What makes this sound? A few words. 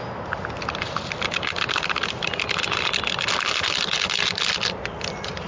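camp stove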